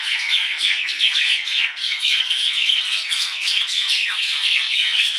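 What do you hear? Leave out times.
Dense chorus of many small birds chirping and squawking at once, a continuous busy chatter.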